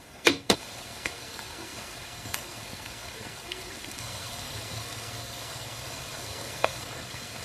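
Sliced green saba bananas deep-frying in very hot oil in a wok: a steady sizzle with faint crackles. About half a second in, two sharp knocks of the metal skimmer against the wok.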